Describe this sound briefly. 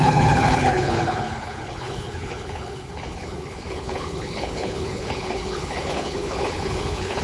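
A diesel train passing through the station.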